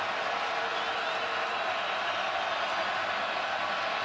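Steady noise of a large football stadium crowd, thousands of fans yelling together during a third-down play.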